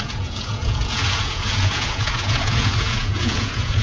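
Rain and wind beating on a moving vehicle, a steady noise, over the low, constant rumble of the vehicle driving on a wet, slick dirt road; heard from inside the cab.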